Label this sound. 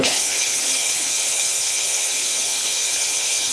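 cordless drill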